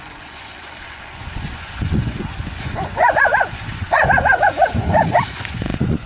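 Dog barking in two runs of high, wavering, whining yelps, about two and a half and three and a half seconds in, over a low, gusty rumble.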